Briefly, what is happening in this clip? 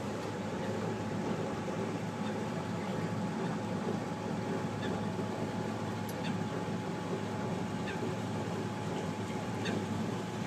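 GoldenMotor 5 kW brushless DC electric boat motor running at steady speed with a thin even whine, over the rush of water along the hull.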